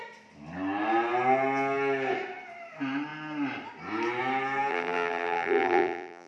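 Cattle mooing: a long moo about half a second in, a short one in the middle, and another long moo of about two seconds near the end, each rising and then falling in pitch.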